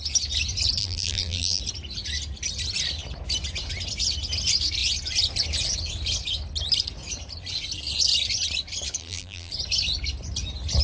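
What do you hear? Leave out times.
A large flock of lovebirds chattering all at once: dense, unbroken high-pitched chirping and twittering from many birds, with a faint low rumble underneath.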